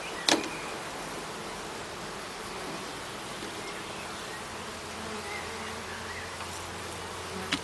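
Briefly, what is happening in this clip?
Honeybees buzzing steadily over an open hive.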